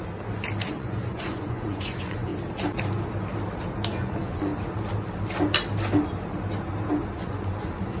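Hands kneading soft rice-flour dough in a steel plate: soft squishing and pressing, with scattered short taps and scrapes against the metal, over a steady low hum.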